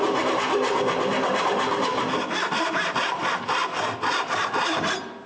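Hand saw cutting a notch into a wooden board, in quick, rapid scratchy strokes that stop about five seconds in.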